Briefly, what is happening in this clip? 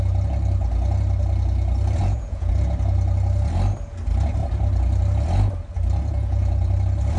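Rebuilt Chevy 292 inline-six with a mild cam running near idle, its exhaust heard through an old Flowmaster 40 muffler. It is running way too lean, with the idle mixture screw set far too rich-out.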